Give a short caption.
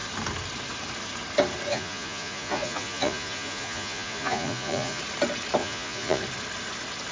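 Shredded salted fish sizzling steadily in oil and water in a metal pan.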